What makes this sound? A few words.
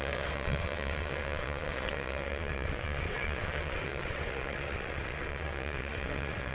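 insect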